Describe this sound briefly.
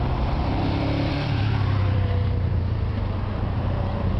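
City street traffic: cars passing one after another over a steady low rumble.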